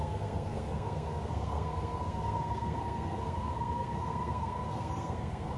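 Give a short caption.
Cabin running noise of an SMRT Kawasaki C151 metro train under way: a steady rumble of wheels on rail, with a motor whine that wavers and slides in pitch.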